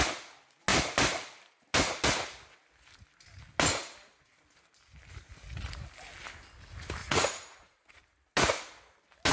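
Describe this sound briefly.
CZ pistol shot in quick pairs during an IPSC stage: bunches of sharp reports with pauses between them as the shooter moves to new positions.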